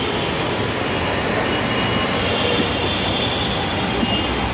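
Steady roadside traffic noise, with a low engine rumble coming in near the end.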